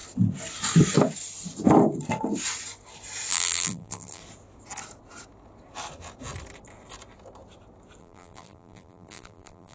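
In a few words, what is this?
foam board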